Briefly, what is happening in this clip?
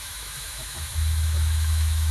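Steady hiss of greens cooking in a wok over a straw-fed clay stove fire.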